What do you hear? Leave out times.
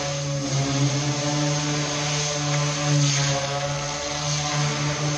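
Small model aircraft's motor and propeller buzzing steadily in flight, the pitch and loudness wavering slightly.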